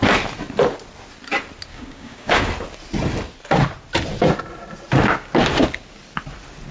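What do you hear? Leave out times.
Irregular knocks, thunks and clatter of someone moving about a workshop and handling things out of view.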